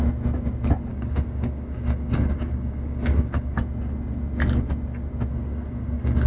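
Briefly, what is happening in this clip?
Close-miked eating: someone chewing a soft sweet roll, with irregular wet mouth clicks and smacks. A steady low hum runs underneath.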